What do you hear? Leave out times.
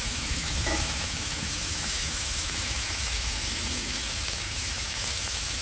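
Strips of beef skirt and striploin sizzling steadily in butter in a hot cast-iron skillet over a small wood-burning stove, with a few light clicks as the pieces are turned.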